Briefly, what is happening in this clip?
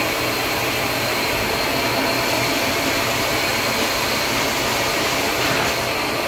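Carpet extraction machine running steadily, its vacuum making a constant high whine and airy hiss as the carpet is cleaned.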